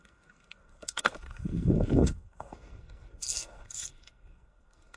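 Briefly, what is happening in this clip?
Handling noise of a carp rod and its tackle: scattered small clicks and light metallic clinks.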